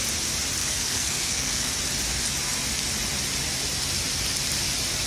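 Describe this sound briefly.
Heavy rain falling: a steady, even hiss.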